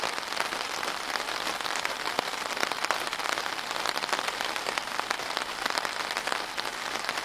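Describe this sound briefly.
Steady rain pattering on the tent overhead, a dense even patter of many small drops.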